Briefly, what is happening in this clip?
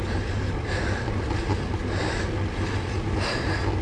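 Road bike climbing at a steady pace: low wind rumble on the action camera's microphone over tyre hiss on tarmac.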